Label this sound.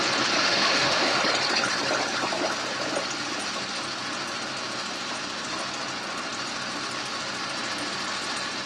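lathe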